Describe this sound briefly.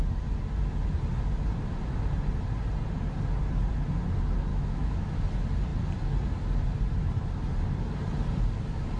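Steady road and engine noise heard inside the cabin of a car cruising on a wet highway, mostly a low rumble.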